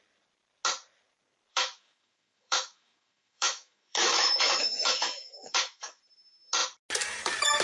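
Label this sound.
metronome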